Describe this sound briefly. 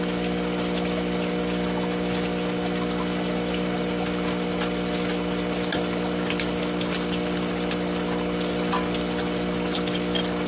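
A steady machine hum with several fixed tones runs throughout. Over it come scattered light clicks and knocks of plastic bottles, a spoon and a plastic cup being handled.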